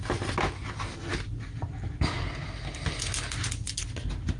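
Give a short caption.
Cardboard record jacket and paper inner sleeve being handled and slid out of the jacket: rustling and scraping with scattered taps.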